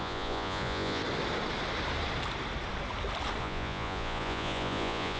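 Small waves washing onto a sandy beach in a steady rush, with wind buffeting the microphone in a low rumble.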